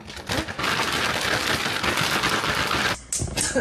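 Plastic zip-top bag rustling and rattling for about three seconds as hairtail pieces are coated in frying mix inside it. A few sharp clicks follow near the end.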